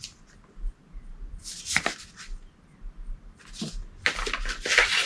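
Paper packaging and craft papers being handled: a few soft rustles with a light tap about two seconds in, then steady paper rustling and sliding from about four seconds in.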